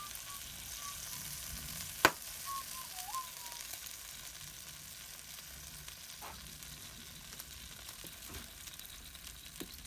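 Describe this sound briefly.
Marinated pork belly skewers sizzling on an electric grill, a steady hiss broken by a few sharp ticks and pops.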